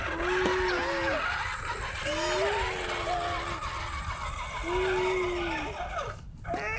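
Drawn-out vocal sounds: several long, held calls with a gently curving pitch, each lasting up to about a second, among shorter voice-like sounds, over a low rumble.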